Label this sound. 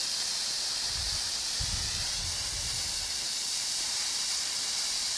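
firework fountain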